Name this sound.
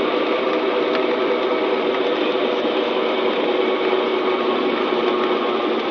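aircraft engine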